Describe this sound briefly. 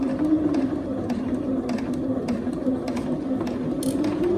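Electric sewing machine running steadily as it stitches a seam through pieced quilting cotton. The motor hum drifts slightly up and down in pitch as the speed varies.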